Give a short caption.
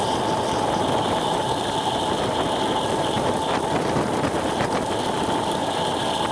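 Bicycle rolling along a gravel path: steady tyre and road noise with some rattle.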